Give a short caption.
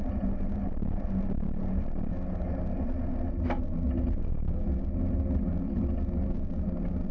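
A buggy's engine running steadily under a heavy low rumble.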